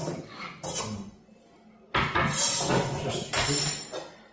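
Kitchen dishes and utensils clattering and knocking on the countertop, in two bouts, the second louder, with a sharp knock about three and a half seconds in.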